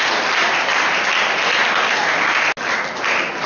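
Audience applauding steadily, with a brief sharp break about two and a half seconds in before the clapping carries on.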